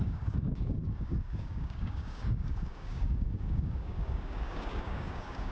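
Wind buffeting the microphone, an irregular low rumble.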